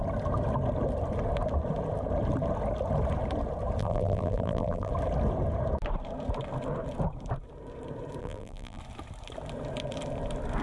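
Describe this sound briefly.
Muffled sound from a camera in seawater: splashing and gurgling as it moves at and through the surface.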